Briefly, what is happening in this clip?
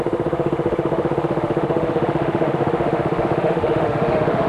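Vintage tractor engines running steadily.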